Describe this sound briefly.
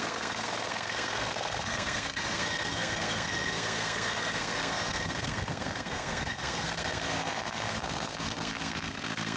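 Bell 412 twin-engine, four-blade helicopter running with a steady high turbine whine under the rotor noise, as it lifts off and climbs away.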